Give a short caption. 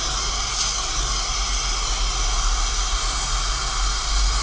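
Gas brazing torch burning with a steady hiss as its flame heats a copper-to-aluminium tube joint.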